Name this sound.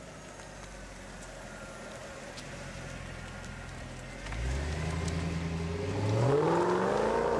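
car engine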